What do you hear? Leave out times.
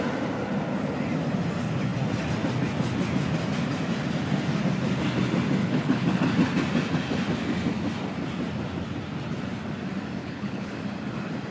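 Double-stack intermodal freight cars rolling past at speed.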